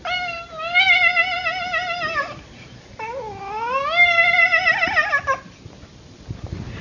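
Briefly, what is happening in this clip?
Tabby cat yowling in two long, wavering calls.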